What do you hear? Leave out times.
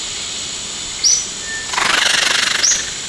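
Nature ambience track: many short, rising bird chirps over a steady high-pitched whine.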